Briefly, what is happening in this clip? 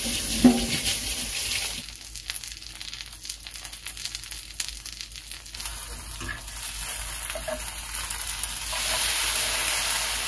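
Egg and greenbrier shoots sizzling in a nonstick frying pan, with a few taps and scrapes of a fork against the pan.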